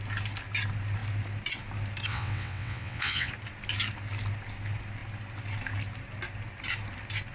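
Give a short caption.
A ladle stirring braised ribs and vegetables in a metal wok, with irregular clinks and scrapes against the pan, over the sizzle of the food and a steady low hum.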